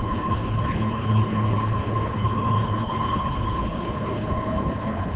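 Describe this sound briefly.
EG2Tv Ivolga electric train running past along the rails, a steady rumble with a whine from the train.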